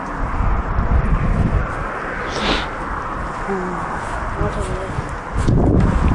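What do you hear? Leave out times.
Wind rumbling on the microphone.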